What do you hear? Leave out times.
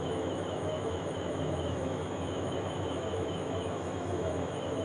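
Banana-batter fritters deep-frying in a karahi of hot oil: a steady sizzle and bubbling.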